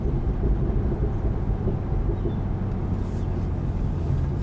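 Inside the cabin of a 2017 Chevrolet SS with its 6.2-litre LS3 V8 on the move: a steady low engine drone mixed with road noise.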